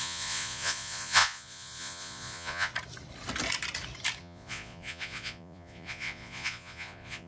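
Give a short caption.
Small clicks and taps of diecast metal toy cars handled in the fingers, their opening doors and hood clicking open and shut.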